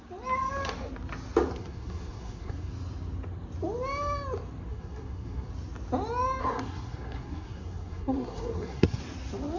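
Wet tabby cat meowing while held during a bath: about five separate meows, each rising and falling in pitch, the last drawn out into a longer wail held on one note near the end.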